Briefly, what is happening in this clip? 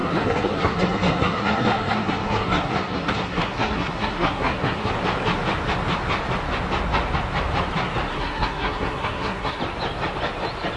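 Steam locomotive working a train of coaches.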